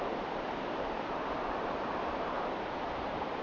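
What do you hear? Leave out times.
Steady wash of distant surf breaking on a flat sandy beach, an even rushing noise with no clear individual waves.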